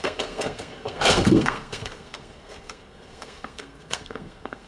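A brief scraping rustle about one and a half seconds in, then faint, scattered clicks and taps from handling work on the chair.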